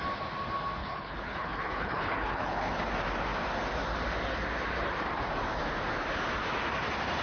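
Business jet's turbofan engines heard across the airfield, a thin whine fading out about two seconds in, then a car passes close by on the road, its engine and tyre noise swelling and dying away over the next few seconds.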